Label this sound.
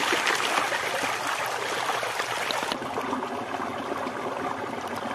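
flowing water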